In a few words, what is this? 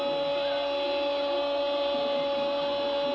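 goal call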